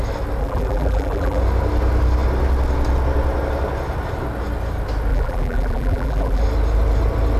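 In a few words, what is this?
truck engine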